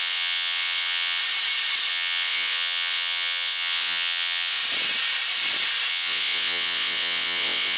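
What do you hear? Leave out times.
Electric angle grinder running steadily, its cut-off disc grinding the edge of a small metal bracket: a continuous harsh grinding hiss over the motor's steady whine.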